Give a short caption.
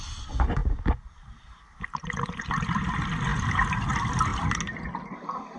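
Scuba diver breathing through a regulator underwater: long bubbling rumbles of exhaled air alternate with shorter hissing inhalations, about four breaths.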